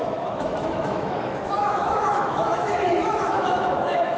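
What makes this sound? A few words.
boxing crowd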